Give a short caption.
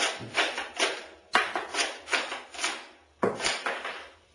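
Modified Steyr AUG bullpup rifle being handled and its action worked by hand: an irregular run of sharp metallic clacks and rattles, each ringing briefly.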